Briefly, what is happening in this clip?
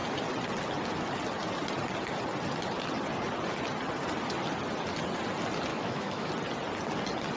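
Steady rainfall with many individual drops ticking on a surface.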